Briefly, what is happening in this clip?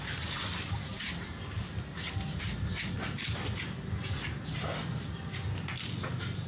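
Hands rubbing and pulling scalded hair off a piglet carcass in a basin of hot water, making a run of short scraping and splashing sounds.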